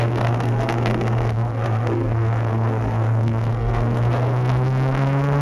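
Nissan Silvia S13's engine heard loud from inside the cabin while driving on track, holding a steady note and then climbing in pitch over the last second and a half as the car accelerates.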